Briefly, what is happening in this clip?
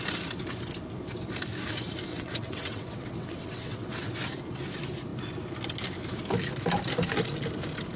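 A drink sucked through a plastic straw from a paper fast-food cup.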